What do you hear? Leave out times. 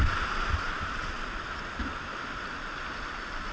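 Creek rapids rushing and splashing around a whitewater kayak, heard from a camera on the boat.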